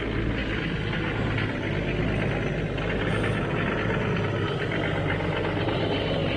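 Toyota Land Cruiser HZJ78's diesel engine running low and steady as the truck crawls down a grassy slope off-road, growing slightly louder as it comes closer.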